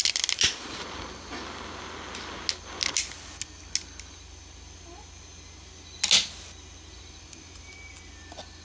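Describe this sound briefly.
MDF painting board being handled: a few sharp knocks and clicks as it is tilted and set down on the cups that hold it up.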